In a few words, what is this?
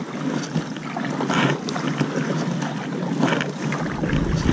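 kayak paddle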